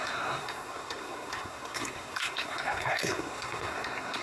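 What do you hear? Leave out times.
Scattered light clicks and knocks of a small LED circuit board and other small items being handled and set down on a cluttered workbench, over a faint steady hum.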